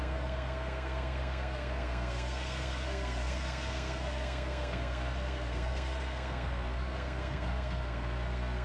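Bobcat skid-steer loader's diesel engine running steadily at working speed, a loud low hum with a steady whine over it while the raised bucket is held tipped over a truck's salt spreader.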